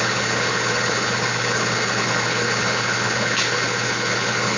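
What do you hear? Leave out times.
Steady mechanical hum and hiss of a film projector's motor and fan running.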